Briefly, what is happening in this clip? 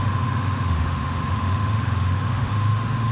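An engine running steadily, with a steady high whine over it.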